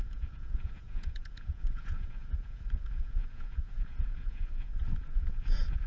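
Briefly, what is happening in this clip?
Mountain bike riding down rocky dirt singletrack, heard from a camera on the bike: a steady rumble of tyres and wind buffeting the microphone, with frequent knocks and rattles from the bike over rocks.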